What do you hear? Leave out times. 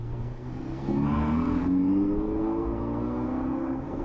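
Ferrari 488's twin-turbo V8 running with a steady low note.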